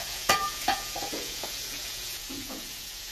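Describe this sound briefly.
Steady hiss under a few scattered knocks and clinks of steel and aluminium kitchen vessels.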